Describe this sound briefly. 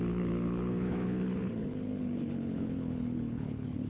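ATV engine running at a steady drone.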